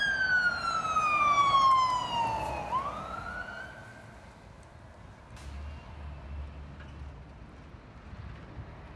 Sound effects > Vehicles
Cardiff - Fire Engine Drive By
Just a quick iPhone recording of a passing fire engine in Cardiff city centre.
cardiff, sirens, uk, engine, fire, fireengine